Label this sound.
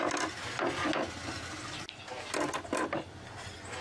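wood knocking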